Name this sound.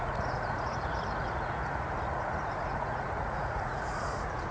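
ambience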